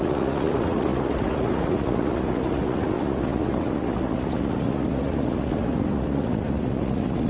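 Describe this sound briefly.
Honda XRM/RS125 single-cylinder four-stroke engine, bored out to 57 mm with stock carburettor, stage 2 cams and a Raider 150 exhaust, running under way as the motorcycle is ridden. The engine note slowly falls in pitch and gets a little quieter as the bike slows down.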